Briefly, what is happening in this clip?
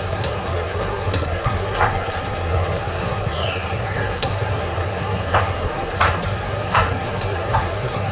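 Cookware heating on the stove, with irregular sharp ticks and clicks from the pan and pot over a steady low hum.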